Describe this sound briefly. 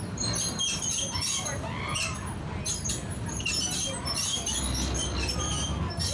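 Small ride train's cars rolling past slowly on narrow curved track: a low running rumble with many short, sharp wheel squeaks and clicks.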